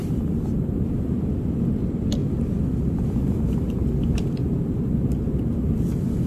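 A few faint, light clicks of an oscilloscope probe being handled and its hook tip clipped onto a component on a breadboard, over a steady low background noise.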